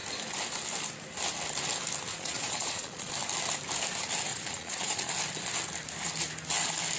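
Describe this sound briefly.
Thin clear plastic bag of kerupuk crackers crinkling and rustling irregularly as small hands rummage in it, with scattered sharper crackles.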